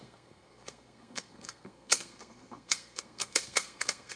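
Rifle cartridges being pushed into a magazine from a stripper clip: a run of sharp metallic clicks at an uneven pace, sparse at first and coming thick and fast from about two seconds in.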